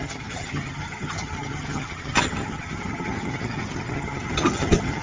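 Boat's outboard motor idling as a steady low rumble with wind noise, while a cast net is thrown over the side: a brief knock about halfway through and a sharper, louder knock and splash near the end.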